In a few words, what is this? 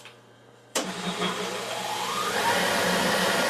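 lathe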